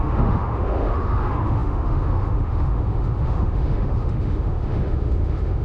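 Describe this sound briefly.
Wind rushing and buffeting over a GoPro's microphone while riding a road bike at speed, a steady heavy low rumble.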